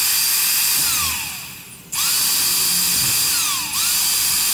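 Handheld electric drill boring out the mounting holes of a metal laptop hinge bracket held in a vise, widening them for M3 bolts. It runs at speed, dies away about two seconds in, then starts again, with a whine that slides down in pitch now and then.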